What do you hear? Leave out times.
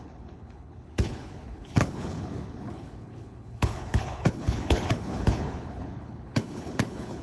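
Aerial fireworks display: shells launching and bursting in a long series of sharp bangs, bunched in clusters with a few brief lulls. A steady rumble and crackle runs between the bangs.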